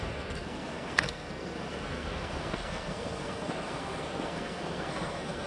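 Steady rushing of wind on the microphone mixed with road noise from a bicycle riding a rough gravel mountain road, with one sharp click about a second in.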